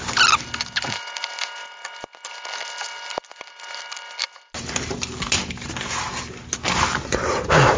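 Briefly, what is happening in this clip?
A plastic wiring-harness connector being handled: scattered light clicks and plastic rubbing.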